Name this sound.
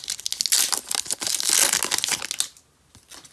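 trading cards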